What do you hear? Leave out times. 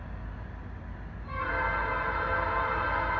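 Diesel freight locomotives approach with a low rumble that grows louder. The lead unit's Nathan P5 five-chime horn sounds two long blasts for a grade crossing.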